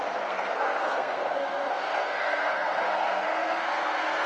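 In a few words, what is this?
race cars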